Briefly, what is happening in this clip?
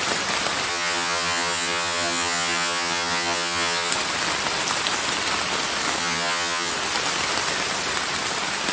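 Steady rain falling, an even hiss of raindrops that does not change.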